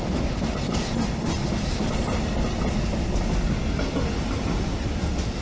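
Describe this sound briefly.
Intermodal freight wagons, container wagons and pocket wagons loaded with semi-trailers, rolling past at close range. Their wheels give a steady rumble on the rails with scattered clacks.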